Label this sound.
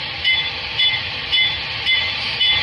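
model train sound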